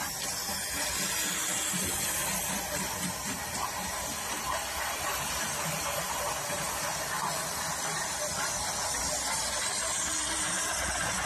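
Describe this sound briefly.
Toy train running on plastic track.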